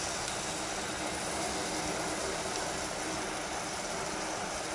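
Steady rushing noise of a lit gas stove burner under a pot of onions and spices cooking.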